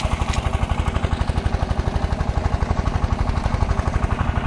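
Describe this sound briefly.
An engine running steadily with a fast, even throb.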